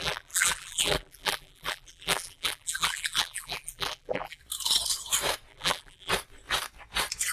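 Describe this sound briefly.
Ice being bitten and chewed close to the microphone: loud, rapid, irregular crunching throughout.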